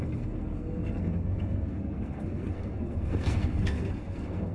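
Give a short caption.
Cabin noise inside a 2007 Irisbus Crossway 12 m diesel bus under way: the engine and drivetrain run steadily, with a whine that glides up and down in pitch. A few short clicks and rattles come from the body.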